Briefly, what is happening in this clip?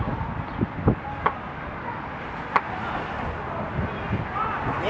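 Chef's knife chopping watermelon into large chunks on a cutting board: a string of sharp, irregularly spaced knocks as the blade comes down through the flesh onto the board.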